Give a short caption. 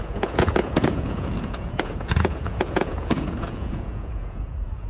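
Fireworks display: a rapid, irregular run of bangs and crackles from aerial shells bursting overhead.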